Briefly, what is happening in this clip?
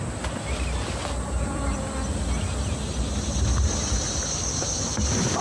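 Insects buzzing in tall grassland.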